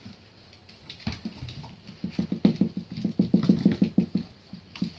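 Cairn terrier puppy's paws pattering across a tile floor: quiet at first, then from about two seconds in a fast run of light footfalls, about eight a second, with a few more steps near the end.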